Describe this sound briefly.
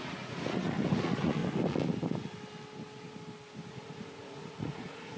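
SAB Goblin 500 electric RC helicopter flying at a distance: a steady whine from its motor and rotor blades.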